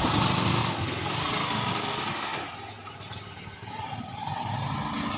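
Auto-rickshaw's small engine running as the three-wheeler pulls away. The sound is steady at first, drops off after about two and a half seconds, then rises somewhat again.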